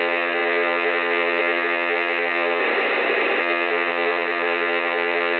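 Uniden Bearcat CB radio on AM putting out a steady hiss of static through its speaker while no station is transmitting and only a weak signal shows on its meter.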